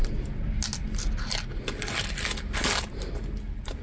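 Clear plastic bags crinkling in handling, with irregular small clicks and rustles as diamond painting tools are put back into a small zip bag.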